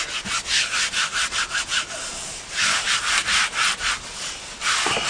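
Palms rubbing over fabric laid on a gel printing plate, pressing it down to pick up the paint print. The strokes are faint, quick and short, coming a few half a second in bursts with a brief pause in the middle.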